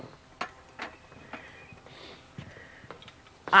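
A few faint, scattered clicks and knocks from hanging gear being readied over a hog carcass on a wooden deck. A voice starts near the end.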